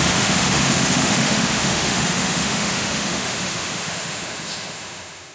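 Steady rush of a river running above flood stage, its water pouring and lapping along the flooded riverbank. The sound fades out to silence near the end.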